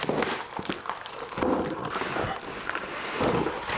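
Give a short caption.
A long cardboard shipping box being opened: plastic packing straps snipped with sharp snaps and clicks, and the cardboard lid scraping and rustling as it is pulled open.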